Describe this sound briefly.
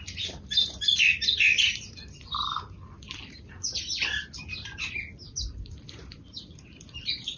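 Small birds chirping, with many short high calls throughout.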